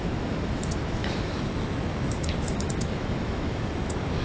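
Scattered sharp clicks of computer keys and mouse buttons, with a quick run of clicks near the middle, over a steady microphone hiss.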